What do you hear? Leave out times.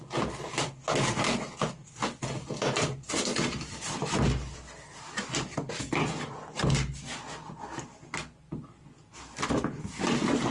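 Scissors cutting open a cardboard box, with scattered knocks, scrapes and rustles of the cardboard being handled.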